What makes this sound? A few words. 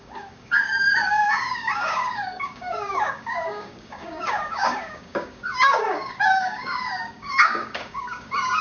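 puppy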